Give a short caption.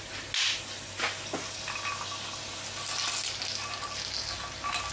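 Toasted almonds and pine nuts tipped from a frying pan onto a mound of rice and meat.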